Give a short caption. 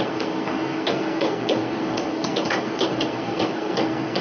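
A pen-style stylus tapping and clicking against the writing surface as short dashes and arrows are drawn.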